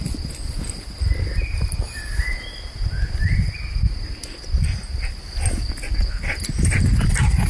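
A dog's paws thudding over grass as it runs a fetch, growing louder as it comes back close in the last second or so. Field crickets chirr steadily and high throughout.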